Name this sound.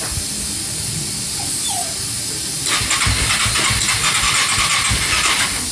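quad bike starter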